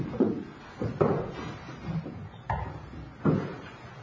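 A door being pushed shut near the start, followed by slow, evenly spaced footsteps on a hard floor, about one step every three quarters of a second.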